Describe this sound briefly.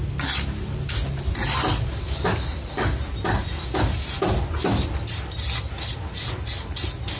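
Short scraping strokes on soft cement-sand mortar as an artificial rock is shaped and textured.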